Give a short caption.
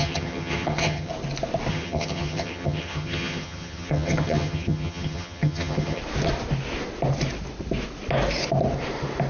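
Kitchen knife cutting a block of cold butter into small cubes on a wooden cutting board: faint, irregular taps of the blade reaching the wood.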